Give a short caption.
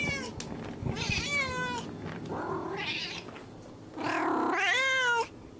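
Domestic cats meowing.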